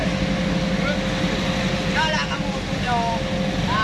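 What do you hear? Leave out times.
Flatbed crane truck's engine running steadily to power its loading crane.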